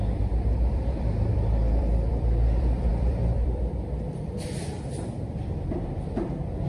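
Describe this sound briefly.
Loud steady low rumble of workshop noise.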